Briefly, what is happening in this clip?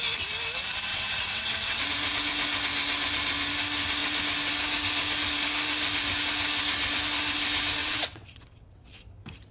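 Power drill boring a hole into a wooden dowel lure body with a twist bit, the hole for a lead keel weight.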